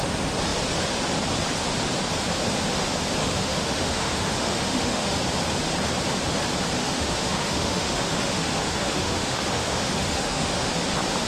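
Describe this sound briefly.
A tall, narrow waterfall dropping down a rock face, its falling water giving a steady, even rush.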